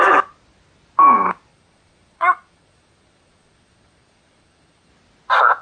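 Chopped, voice-like fragments from a necrophonic ghost-box app: four brief croaky bursts cut off sharply, with dead silence between them and the longest gap, about three seconds, before the last. The uploader takes them for spirit voices saying 'come' ... 'see'.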